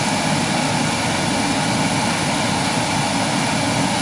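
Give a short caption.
Steady low rushing hum at the gas stove while a claypot of broth boils.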